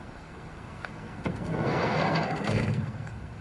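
A van's sliding side door rolled along its track and slammed shut about two and a half seconds in, ending in one sharp knock.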